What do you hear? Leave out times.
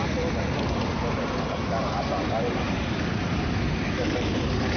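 Busy street ambience: steady traffic noise with faint voices of passers-by.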